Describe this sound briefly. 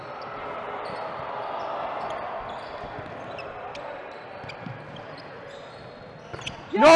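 A volleyball rally in a gymnasium: a few sharp ball hits and short high squeaks over the hall's steady background din.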